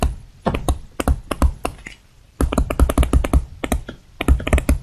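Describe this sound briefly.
A stylus tapping and ticking on a tablet screen while handwriting.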